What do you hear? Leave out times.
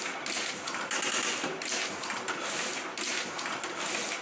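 Heidelberg platen printing press running.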